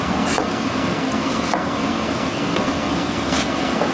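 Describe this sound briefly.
Kitchen work over a steady hum.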